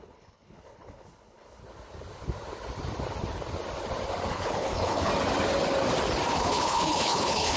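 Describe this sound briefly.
Odakyu 8000 series electric train running through the station at speed without stopping.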